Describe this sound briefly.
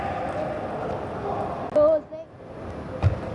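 Table tennis rallies: the plastic ball clicking sharply off the table and the players' rubber bats, in a large hall with a steady background hum.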